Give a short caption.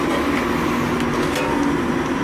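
Footsteps on broken floorboards and debris, with a few scattered sharp cracks and creaks, over a steady low hum.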